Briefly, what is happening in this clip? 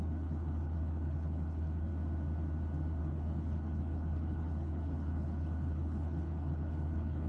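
Cabin noise of a Boeing 737-700 in the climb: the steady deep drone of its CFM56 turbofan engines and the rush of air past the fuselage, with a thin steady whine above it.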